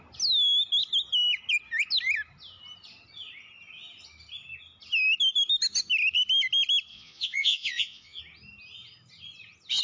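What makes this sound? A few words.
magpie-robin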